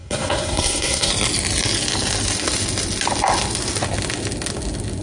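A sandwich sizzling in a panini press: a steady hiss with scattered crackles and pops that starts suddenly about half a second in.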